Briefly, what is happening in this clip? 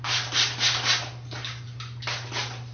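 Water and leave-in conditioner being worked into the ends of a curly wig: a series of short rustling strokes, several in quick succession, over a steady low hum.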